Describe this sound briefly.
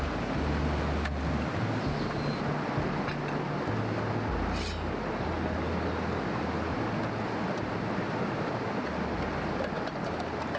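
Steady rushing noise of running water, with a few brief knocks.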